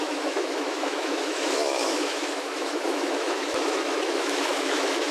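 Steady wash of lake water lapping against shoreline rocks, with a brief louder noise about one and a half seconds in.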